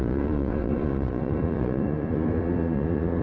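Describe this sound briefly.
Airliner's jet engines at takeoff thrust heard inside the cabin: a steady, loud rush of noise with several held tones, over rumble from the wheels on the runway.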